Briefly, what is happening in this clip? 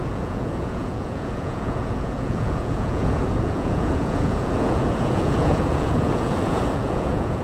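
Sea waves breaking over and surging through boulders on a rocky shore.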